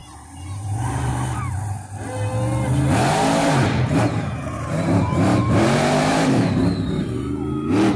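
Monster truck engine revving hard, its pitch climbing and dropping over and over as the truck accelerates across the dirt and over a mound. It starts quieter and gets loudest from about three seconds in.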